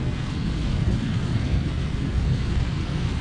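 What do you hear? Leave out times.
Steady rain falling.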